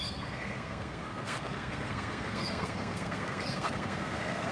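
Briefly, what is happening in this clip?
Outdoor street ambience: birds chirping and calling repeatedly over a continuous background of traffic noise.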